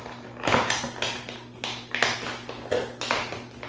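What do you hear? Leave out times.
Hands working at a cardboard box insert and the plastic ties that hold a plastic model horse in it: irregular rustles, scrapes and light taps.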